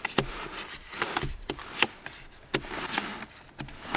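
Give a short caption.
Brand-new plastic-coated playing cards being handled at a table.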